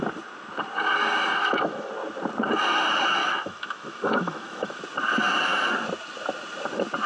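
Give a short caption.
A diver breathing through the scuba regulator of a full face mask.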